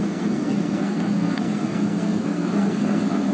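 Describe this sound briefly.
Small restaurant kitchen ambience: a steady hum and hiss.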